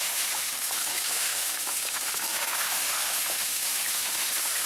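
Steady wet splashing and trickling of water, with a fine crackling patter of many small live puti fish (pool barbs) flapping as a basketful is tipped into a plastic crate.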